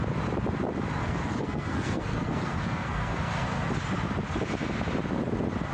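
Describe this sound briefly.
Double-stack intermodal freight train rolling slowly through a rail yard with a steady rumble, wind buffeting the microphone.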